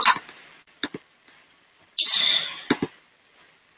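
A few soft computer-mouse clicks as the presentation slide is changed, with a short breathy rush of noise a little after two seconds in. In between, the line is silent.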